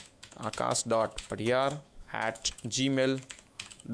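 Typing on a computer keyboard, quick short clicks, with a man talking in short phrases between and over the keystrokes.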